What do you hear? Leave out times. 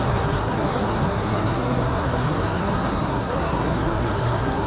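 A Finwing Penguin RC plane's electric pusher motor and propeller running steadily in flight, heard through its onboard camera with heavy wind rush over the microphone. A few constant tones sit in the steady noise.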